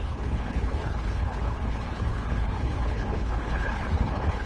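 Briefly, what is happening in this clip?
Hankyu 8000 series electric train running between stations, heard from inside the car: a steady low rumble of wheels on rail with a faint steady whine above it.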